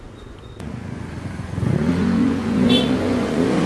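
A motor vehicle engine that gets louder about two seconds in and keeps running with a wavering pitch. A brief high chirp comes just before the end.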